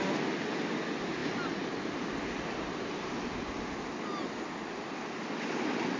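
Steady ocean surf washing on a rocky shore, an even rushing noise with no breaks.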